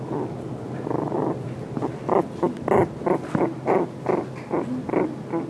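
Havanese puppy grunting as she drifts off to sleep: soft at first, then a run of short, rhythmic grunts, about three a second, from about one and a half seconds in.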